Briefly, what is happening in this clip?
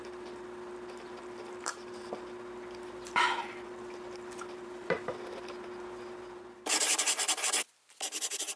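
A steady low hum with a few faint clicks.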